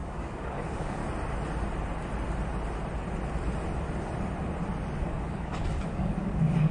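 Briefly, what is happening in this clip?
SA135 diesel multiple unit approaching along the track, its rumble growing louder as it nears.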